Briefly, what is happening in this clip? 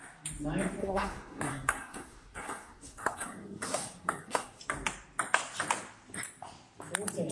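Table tennis ball clicking repeatedly off bats and table during rallies, with indistinct voices in the background.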